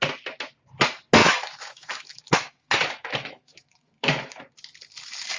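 Plastic wrapper of a hockey card pack being handled and torn open: a run of sharp crackles and rustles, several separate bursts about half a second to a second apart.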